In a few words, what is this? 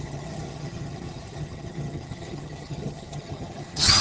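cordless drill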